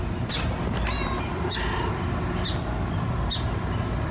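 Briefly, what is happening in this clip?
Domestic cat meowing a few times.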